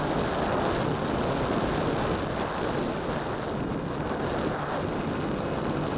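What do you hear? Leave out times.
E-flite Apprentice RC trainer plane in flight, heard from its onboard camera: the electric motor and propeller running steadily under heavy wind rush over the microphone.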